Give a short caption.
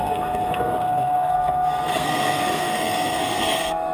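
Scuba breathing through a regulator, heard underwater.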